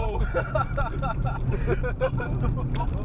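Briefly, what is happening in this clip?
Citroën DS3's 1.6-litre petrol engine heard from inside the cabin under hard acceleration.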